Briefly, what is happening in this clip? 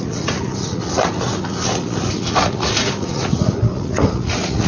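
A long carving knife sawing back and forth through a crusty roast beef on a wooden cutting board, the blade rasping through the crust. A few light clicks come first.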